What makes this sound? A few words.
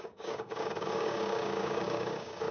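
cordless drill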